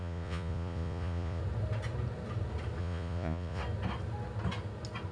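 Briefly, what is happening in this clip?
Chicken pieces cooking in a pot of foaming, bubbling liquid, spitting and popping at irregular intervals over a steady low background.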